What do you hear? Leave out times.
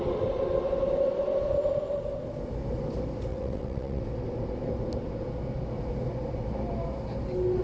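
Tsukuba Express electric train pulling out of an underground station, its inverter-driven traction motors whining in several tones that climb steadily in pitch as it gains speed, over wheel and track rumble.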